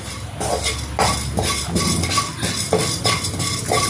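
A spatula stirring and scraping fenugreek and cumin seeds across a dark metal pan as they dry-roast over a low flame, in quick repeated strokes of about three a second.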